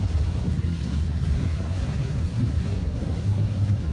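Heavy rain and road noise inside a moving car: a steady low rumble under an even hiss of rain and wet tyres.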